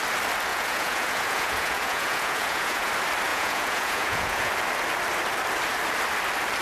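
Large audience applauding, a steady, sustained wall of clapping.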